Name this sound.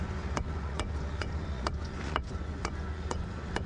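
hammer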